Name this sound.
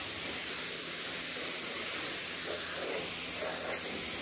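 pressure washer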